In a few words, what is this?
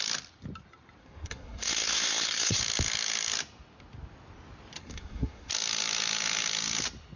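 impact driver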